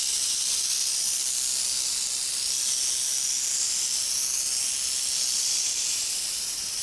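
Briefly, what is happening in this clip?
Western rattlesnake (Crotalus oreganus) rattling its tail as a defensive warning: a steady high buzz.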